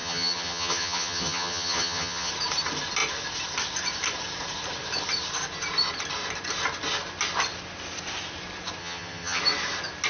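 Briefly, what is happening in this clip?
Paper towel rubbing finish onto a turned apple wood pot: soft rustling and scattered small clicks.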